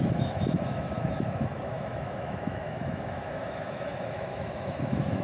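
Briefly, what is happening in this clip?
Steady low rumble of distant jet airliner engines across the airfield.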